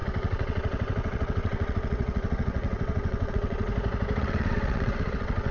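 Honda CRF300 Rally's single-cylinder four-stroke engine running at low revs as the bike rolls at walking pace, an even rapid pulse of exhaust beats.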